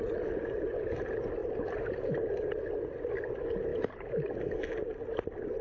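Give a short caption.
Flowing river water heard through an underwater camera: a steady, muffled rush with occasional sharp knocks as river stones are shifted by hand.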